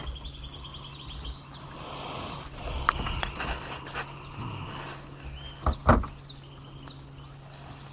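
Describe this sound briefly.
Tropical riverside forest ambience: insects pulse fast and evenly over a steady low hum.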